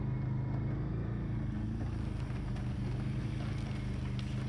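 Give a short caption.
Quad (ATV) engine running at low speed under load.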